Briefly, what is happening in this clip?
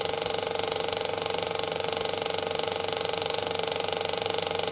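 Film projector running: a steady, fast mechanical clatter.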